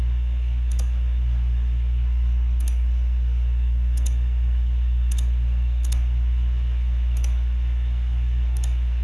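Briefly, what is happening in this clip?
Computer mouse clicks, about ten, unevenly spaced, over a steady low hum.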